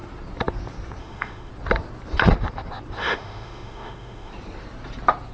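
Irregular knocks and bumps of an action camera being handled and carried about, the loudest thump about two seconds in.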